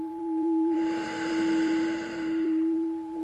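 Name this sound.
singing bowl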